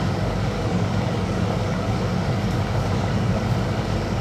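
A steady low hum, even throughout, with no distinct events.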